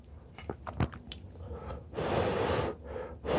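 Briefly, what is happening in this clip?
Close-up eating sounds of Buldak spicy stir-fried noodles: several loud slurps, with wet chewing and mouth clicks between them.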